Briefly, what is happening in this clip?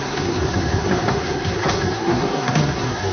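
Scrambled eggs frying in oil in a nonstick wok while a plastic slotted spatula stirs them, with a few short scrapes and taps of the spatula against the pan. A steady hum runs underneath.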